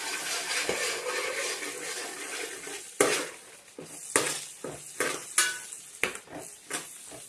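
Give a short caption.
Curry leaves and chillies sizzling in hot oil in an aluminium pot while a spoon stirs them.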